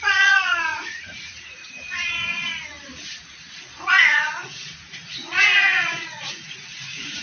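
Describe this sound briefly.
Domestic cats meowing over and over.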